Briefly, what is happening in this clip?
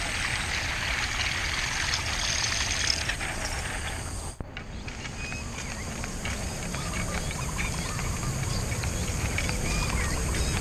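Steady, quiet outdoor background hiss with faint chirping animal calls.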